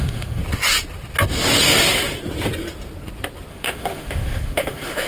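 A few light clicks and knocks from flat-pack bed parts being handled, with a brief scraping slide about one and a half seconds in.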